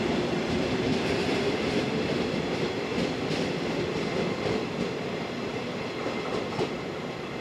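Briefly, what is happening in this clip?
JR West 115-series electric train (set D13) running past and away down the line, its motors humming steadily and its wheels clicking over rail joints. The sound slowly fades as it goes.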